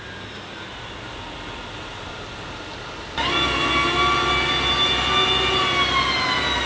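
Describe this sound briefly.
Chunmoo rocket launcher trucks' engines running as they drive, a fairly quiet steady hum.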